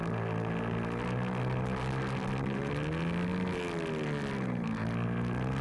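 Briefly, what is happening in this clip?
50cc pit bike engine heard from on board the bike, revving up and falling back over and over as the rider works the throttle around the track.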